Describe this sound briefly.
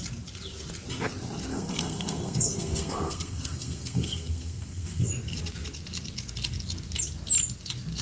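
Mongoose chewing and tearing at a chick carcass: a run of small wet clicks and crunches.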